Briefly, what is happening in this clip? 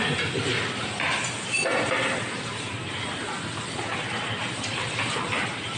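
Plates and cutlery clinking and knocking as dishes are collected and stacked on a table.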